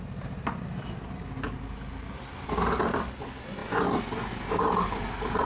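Large tailor's scissors cutting through folded cloth along a marked line: faint blade clicks at first, then four louder snips about a second apart in the second half.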